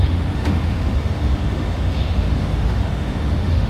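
Outdoor background noise: a steady low rumble with a faint hum, and a few faint high chirps.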